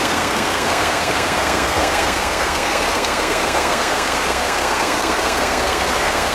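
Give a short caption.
Shallow, fast mountain river running over a stony bed: a steady rush of water.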